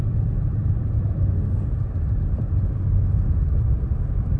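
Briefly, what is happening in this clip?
Steady low rumble of a car's tyres and engine heard from inside the cabin while driving on a snow-covered road.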